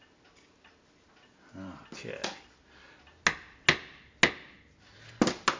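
Five sharp hammer taps on upholstery tacks being driven through burlap into a cedar board: three spaced about half a second apart in the middle, then two quicker ones near the end.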